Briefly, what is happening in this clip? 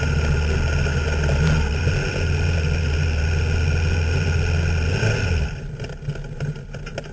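Midget race car engine heard from the cockpit at racing speed, its pitch rising and falling as the car accelerates down the straights and lifts for the turns.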